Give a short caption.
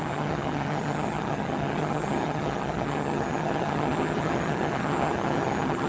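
EH500 electric locomotive hauling a container freight train as it approaches, its running rumble of wheels on rail growing steadily louder.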